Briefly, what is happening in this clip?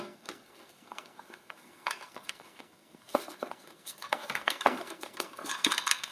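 Clear plastic blister packaging crackling and clicking as it is prised open and a model railway wagon is pulled out of its tray, with a few sharper snaps.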